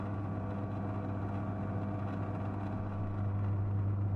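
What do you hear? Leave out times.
Home-built 70 cm wide belt-driven drum sander switched on at a rotary wall switch.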